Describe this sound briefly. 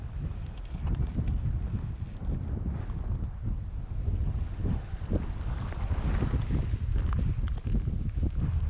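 Wind buffeting the microphone of an action camera, a heavy low rumble surging in gusts, over the wash of the sea.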